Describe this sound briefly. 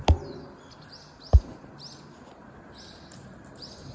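Common kingfisher calling.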